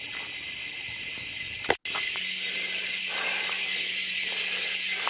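Steady, high-pitched hiss of a forest insect chorus, with a few faint footstep clicks on the trail. The sound cuts out for an instant about two seconds in and comes back louder.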